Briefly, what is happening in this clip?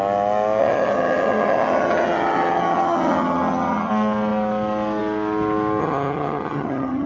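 DLE 55 single-cylinder two-stroke gasoline engine of a large radio-controlled Tiger Moth biplane in flight.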